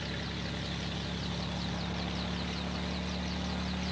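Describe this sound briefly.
Sikorsky H-34 search-and-rescue helicopter running, a steady low engine drone with a fast beating from the rotor.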